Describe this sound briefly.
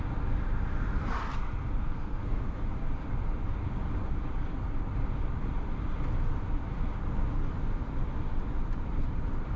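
DAF XF truck driving on the road: steady engine and tyre rumble.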